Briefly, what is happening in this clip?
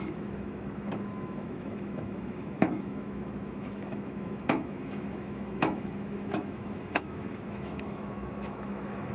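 Hood latch and hood panel of a 2021 Ford Transit Connect handled by hand, giving scattered sharp clicks and knocks.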